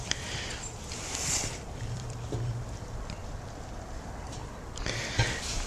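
Low, steady outdoor background with a few faint, light clicks, from the brisket's metal hook touching the rebar bars of a Pit Barrel Cooker as the meat is turned.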